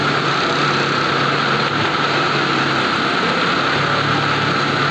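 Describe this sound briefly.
Industrial Juki sewing machines for woven polypropylene bulk bags running with a steady, unbroken motor hum and whirr.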